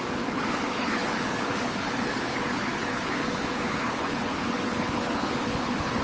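Motorboat engines running steadily, a continuous engine hum over a wash of noise.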